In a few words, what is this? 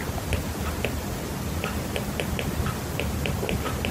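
stylus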